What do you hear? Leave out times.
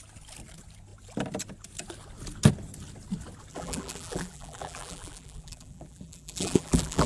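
Water sloshing and splashing against a fishing kayak.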